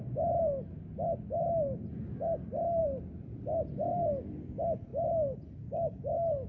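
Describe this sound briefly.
Spotted dove cooing.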